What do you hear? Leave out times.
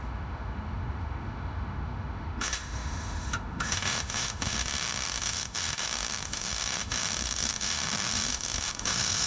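Wire-feed welder arc crackling as a bead is run on a steel bracket.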